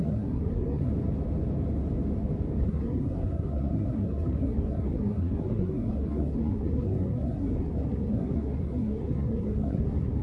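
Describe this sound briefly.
Jet airliner cabin noise during the climb after takeoff: the engines and rushing air make a steady, low-pitched drone, with a few faint steady tones above it.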